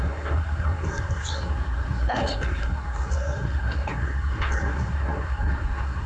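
A hen clucking softly, a run of faint low calls one after another, with a sharp click about two seconds in and a louder one near the end.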